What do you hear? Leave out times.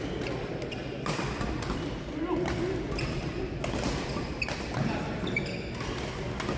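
Badminton rackets striking a shuttlecock in doubles rallies: sharp clicks at irregular intervals. Short high squeaks come from court shoes on the sports floor, under voices echoing in the hall.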